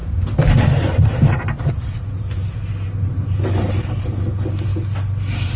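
A plastic shopping bag rustling as it is handled and set down on a table, with a few sharp knocks about half a second in and more handling noise near the end.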